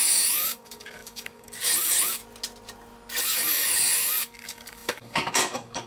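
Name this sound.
drill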